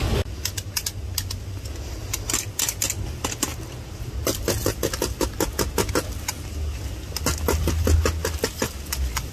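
Kitchen scraps being handled and dropped onto a compost heap: a run of irregular light clicks and crackles, densest about halfway through and again near the end, over a low steady rumble.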